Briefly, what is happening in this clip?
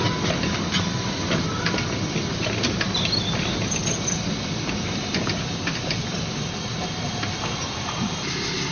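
Narrow-gauge steam locomotive running.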